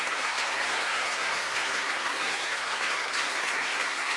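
Audience applauding: many people clapping together in a dense, steady patter that echoes in a large hall.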